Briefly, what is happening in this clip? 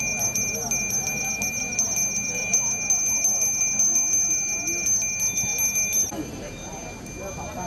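A Balinese priest's brass hand bell (genta), shaken in a fast continuous tremolo so it rings steadily and brightly.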